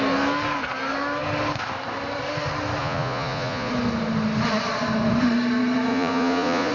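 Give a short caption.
Peugeot 207 rally car engine revving hard through the gears, its pitch climbing in each gear and dropping at every shift as the car drives past.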